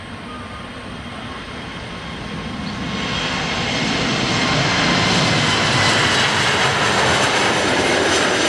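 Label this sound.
jet airliner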